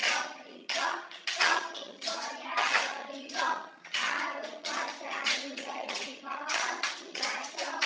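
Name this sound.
children clapping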